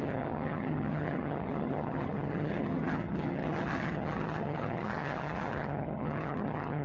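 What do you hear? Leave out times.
Military fighter jet taking off and climbing away, its jet engines making a loud, continuous noise.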